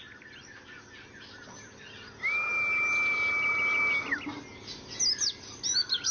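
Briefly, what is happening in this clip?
White-eyes (pleci) singing: quick, high twittering phrases in repeated runs with short pauses.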